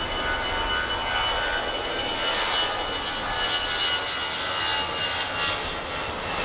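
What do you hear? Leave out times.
Airbus A320's twin jet engines at takeoff thrust during the takeoff roll: a loud, steady rush of engine noise with a high whine.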